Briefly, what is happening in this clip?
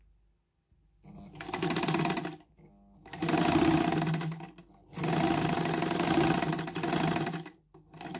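Vintage semi-industrial heavy-duty Jones D-66DL straight-stitch sewing machine stitching through fabric.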